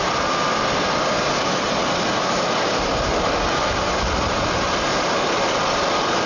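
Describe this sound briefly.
Boeing C-17 Globemaster III's Pratt & Whitney F117 turbofan engines running as the jet taxis close past: a steady, loud rush of jet noise with a high whine through it.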